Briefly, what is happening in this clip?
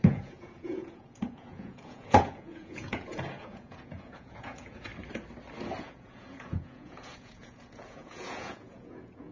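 Unpacking handling noise: a cardboard box and a tripod in a fabric carrying bag handled on a wooden table, with rustling, scrapes and scattered knocks.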